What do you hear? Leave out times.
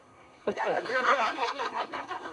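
A loud warbling sound, voice-like in its pitch, swooping rapidly up and down in arcs.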